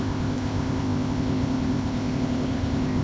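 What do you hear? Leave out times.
A vehicle engine running steadily.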